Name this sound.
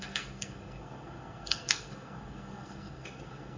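scissors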